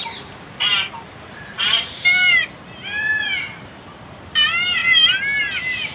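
Indian peafowl calling: a loud, falling call at the start, a few separate arched honks, then a quick run of repeated arched calls from about four and a half seconds in.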